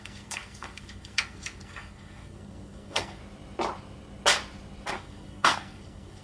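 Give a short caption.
Footsteps on a hard floor.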